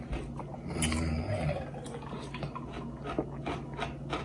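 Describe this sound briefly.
Eating at a table: chewing and biting, with many short sharp clicks of cutlery and dishes.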